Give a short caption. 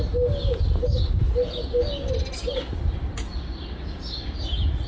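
Small birds chirping throughout.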